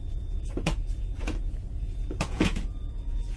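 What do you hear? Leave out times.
Steady low rumble inside an Indian Railways Duronto Express coach.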